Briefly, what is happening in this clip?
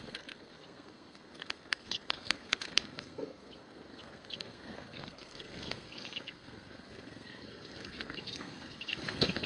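Small birds, a great tit among them, feeding at a plastic tube seed feeder: clusters of quick sharp clicks and taps as they land and peck, with brief high chirps and soft wing flutters in between.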